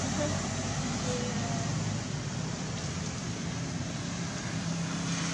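Steady low hum of a motor vehicle engine over a broad, even hiss of background noise.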